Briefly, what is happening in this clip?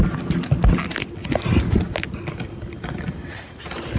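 Crinkling and rustling close to the microphone, as something is handled by the phone.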